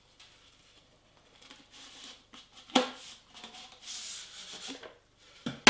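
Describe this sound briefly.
Cardboard mailing tube being handled and a rolled paper sheet slid out of it.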